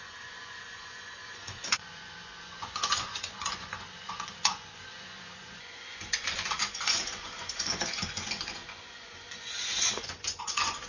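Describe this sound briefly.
K'nex ball machine.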